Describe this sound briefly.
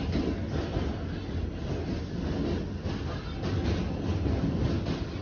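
R46 subway train running over the Manhattan Bridge's steel structure: a loud, steady rumble of wheels on rail, with scattered sharp clicks from the track.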